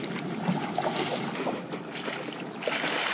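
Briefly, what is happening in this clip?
Water splashing and sloshing in bursts against the side of a plastic fishing kayak, with small knocks, as a hooked whitetip shark thrashes right beside it.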